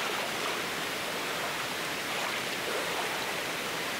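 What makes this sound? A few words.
water splashing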